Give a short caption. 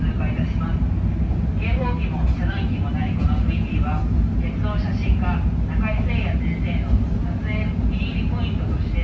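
Steady low drone of a diesel railcar's engine and running gear heard inside the car.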